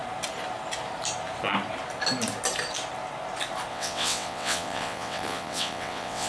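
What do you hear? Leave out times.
Crunching and chewing of raw vegetable sticks, with scattered clicks and crackles of eating and of chopsticks and dishes, over a faint steady hum.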